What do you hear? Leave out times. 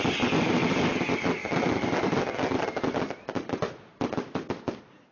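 A volley of firework rockets.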